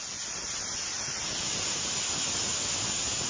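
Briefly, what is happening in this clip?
High-voltage centre-break disconnector switch opening under load and drawing an electric arc between its arms.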